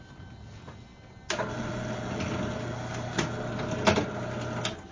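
Benchtop drill press starting about one and a half seconds in and running with a steady tone while drilling the centre hole through square polycarbonate record blanks, with a couple of sharp clicks; it stops abruptly near the end.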